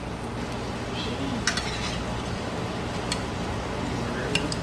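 Snapper frying in butter in a pan: a steady sizzle over a low hum, with a few light clinks of a utensil against the pan.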